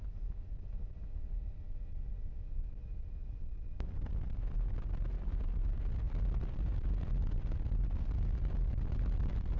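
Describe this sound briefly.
Helicopter in flight with its doors off: a loud, steady roar of rotor and engine noise mixed with wind rushing over the microphone.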